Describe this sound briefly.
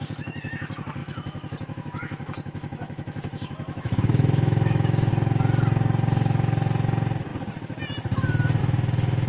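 Small engine, like a motorcycle's, running at low speed throughout.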